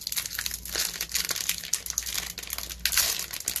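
Wrapper of a Topps baseball card fat pack crinkling as it is handled and opened, an irregular run of crackles.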